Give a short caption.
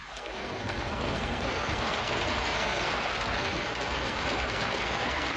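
Lego train wagons rolling past on plastic Lego track laid on a hard floor.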